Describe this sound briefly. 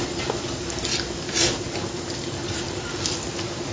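Fingers squishing and mixing rice with dal and fried potatoes on a plate.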